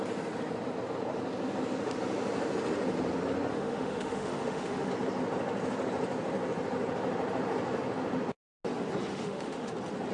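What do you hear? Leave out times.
Steady rumble of a moving tram on street rails, heard from aboard through an open window.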